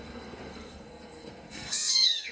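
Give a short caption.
A very young kitten mewing.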